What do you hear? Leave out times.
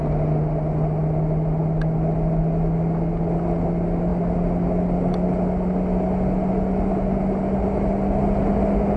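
Car engine heard from inside the cabin under hard acceleration, its note climbing slowly.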